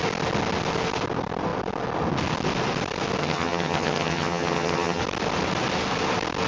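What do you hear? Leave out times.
Steady, dense hiss of heavy rain in a thunderstorm, with a steady hum underneath.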